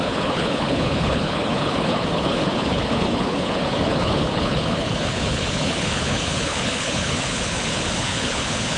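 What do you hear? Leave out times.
Steady rush of a waterfall pouring over a rock ledge into a pool.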